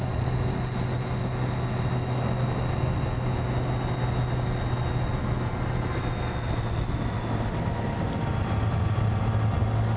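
Motorcycle engine running at a steady cruise along with rushing wind noise, the engine note rising slightly near the end.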